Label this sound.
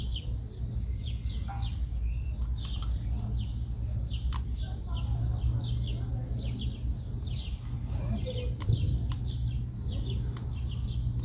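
bird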